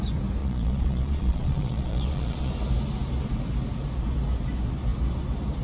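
Steady low vehicle rumble heard inside a parked car's cabin, with a few faint, short high chirps over it.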